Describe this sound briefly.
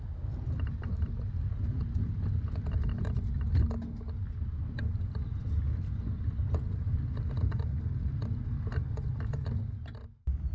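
A 7¼-inch gauge miniature locomotive running on the track.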